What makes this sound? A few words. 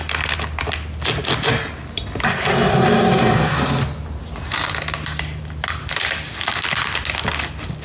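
paper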